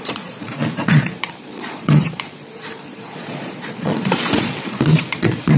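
Utility knife blade cutting and scraping at a laptop's plastic casing, trimming away excess around a hinge mount: a series of short, irregular scrapes and clicks.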